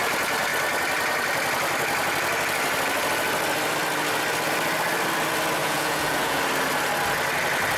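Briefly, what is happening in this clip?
Air-cooled two-cylinder diesel engine of a Deutz D25 tractor running steadily while driving, heard from the driver's seat; its pitch rises and falls a little now and then.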